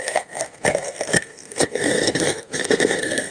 Sound effects > Other
Spice Grinding
added an EQ, noise reduction, and compression just to clean the audio up!
beans, coffee, cook, cooking, grinder, grinding, kitchen, mortar, spices